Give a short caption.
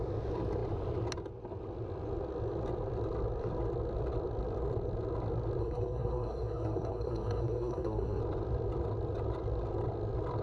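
Steady road noise of riding at speed: tyre rumble on asphalt and wind buffeting the microphone.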